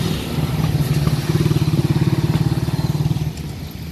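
A small engine running with a rapid, even pulse, louder through the middle and falling away about three and a half seconds in.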